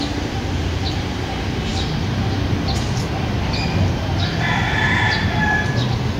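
Outdoor bird calls: scattered short, high chirps, and one longer held call lasting about a second and a half, about four and a half seconds in.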